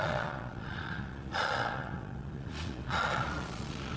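A man breathing hard in gasps, one about every second and a half.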